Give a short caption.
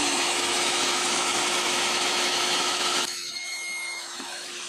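Benchtop table saw running.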